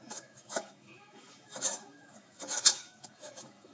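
Hands pulling off and rolling pieces of wheat-flour dough in a steel bowl: a few soft rubbing and scraping sounds, the loudest about three seconds in.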